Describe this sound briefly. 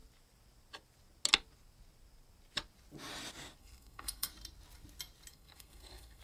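Gold-plated steel nutcracker parts handled and fitted onto a walnut base: scattered sharp metal clicks and taps.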